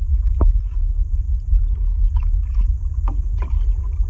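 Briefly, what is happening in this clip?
Low wind rumble on the microphone over sea water lapping around a small outrigger boat, with scattered light clicks through it.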